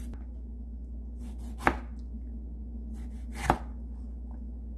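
Kitchen knife slicing through a ripe tomato and knocking down onto a plastic cutting board, two sharp cuts a little under two seconds apart, over a faint steady hum.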